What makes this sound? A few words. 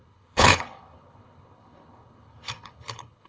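air rifle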